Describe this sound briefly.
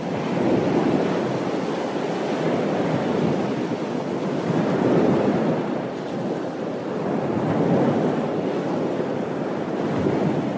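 Small waves washing up on a sandy beach.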